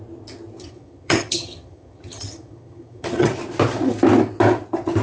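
A click about a second in, then a run of knocks and rattles as a hair straightener and its packaging are handled and set down, loudest about four seconds in.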